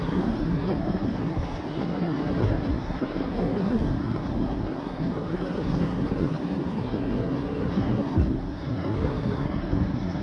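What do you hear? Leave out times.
Whitewater kayak running a river rapid.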